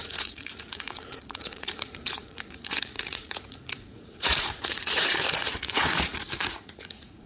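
Trading card pack wrapper crinkling and crackling as it is peeled and torn open, with two louder rips about four and a half and six seconds in.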